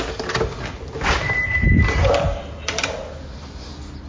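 A front door being opened and gone through: sharp latch and handle clicks, a short steady high squeak or tone lasting about half a second, a low thump about halfway through, and a couple more clicks near the end.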